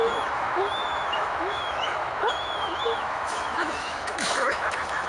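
Muzzled German Shepherd whining, short high whines repeated about once a second while it is held back on its line. Near the end come a few sharp scuffs and knocks as it lunges forward.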